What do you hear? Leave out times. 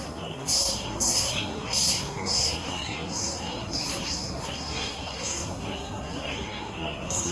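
Many birds chirping and calling over a steady low background rumble.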